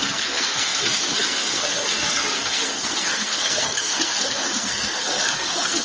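Heavy rain falling steadily, with water pouring off a roof and splashing onto containers below.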